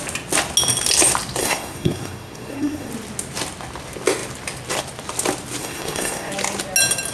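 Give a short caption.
Homemade beaded glitter slime being squeezed and pulled by hand: a run of soft sticky crackles and squelches, with a few short clinks against a glass bowl.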